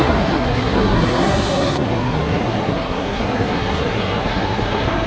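Sea surf surging and breaking against the rocks below, a steady rushing noise, with wind on the microphone.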